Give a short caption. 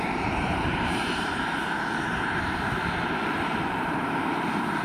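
Jakadofsky Pro 6000 model gas turbine of a large radio-controlled Aérospatiale Gazelle scale helicopter running in flight, a steady turbine whine with rotor noise.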